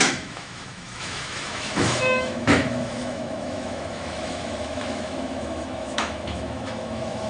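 Schindler hydraulic elevator: a couple of clicks as a car button is pressed, then a short chime and a thud as the doors close about two and a half seconds in. After that comes a steady hum with a low rumble as the hydraulic car travels.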